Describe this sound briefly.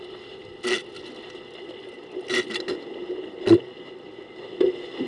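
Water sloshing as elephants wade and a calf wallows at a waterhole, over a steady hum.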